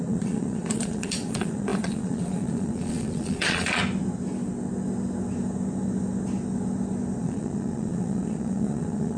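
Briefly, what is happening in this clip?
A steady low hum.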